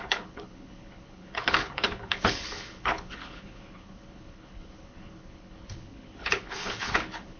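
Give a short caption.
Hands rubbing and pressing across a magnetic sheet laid on a 3D printer's bed to push trapped air out from under it.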